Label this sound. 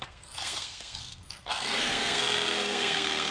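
electric knife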